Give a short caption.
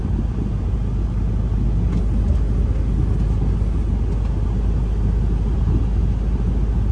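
Tractor-trailer driving at highway speed, heard from inside the cab: a steady low rumble of engine and road noise.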